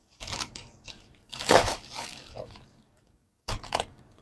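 Plastic parcel packaging crinkling and tearing as it is ripped open by hand, in three or four short bursts.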